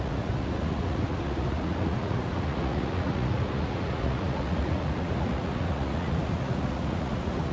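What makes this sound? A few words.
waterfall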